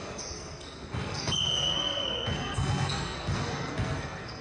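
Indoor volleyball game play: dull thumps of ball contacts and footfalls on a gym floor, with sneakers squeaking several times, one long squeak about a second in.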